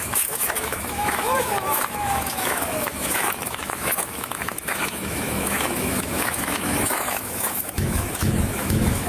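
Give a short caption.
Outdoor audio from a police body-worn camera's microphone at night: a noisy background with distant voices.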